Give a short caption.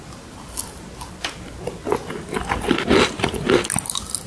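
Crunchy chocolate chip cookies being bitten and chewed.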